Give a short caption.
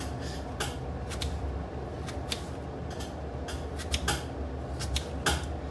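Knife cutting an apple on a stone countertop.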